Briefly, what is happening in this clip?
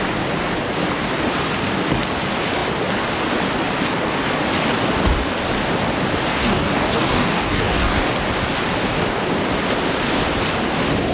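Loud, steady roar of whitewater rushing through a steep boulder rapid, close to the microphone.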